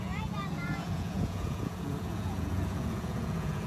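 Tour shuttle running along with a steady low rumble of engine and road noise.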